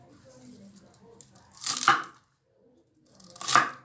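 Kitchen knife slicing through a bundle of crisp sawi (mustard green) stems onto a wooden chopping board: two crunchy cuts, about two seconds in and again near the end.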